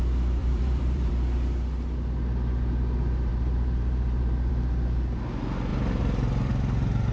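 An engine runs steadily for the first part. About two-thirds of the way in, a four-wheeler ATV's engine comes up close and runs louder.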